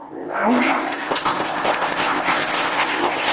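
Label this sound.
applause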